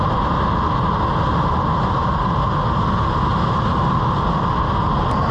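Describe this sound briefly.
Twin jet engines of an F/A-18 fighter running at high power on a carrier's catapult, a steady loud roar with a high whine in it.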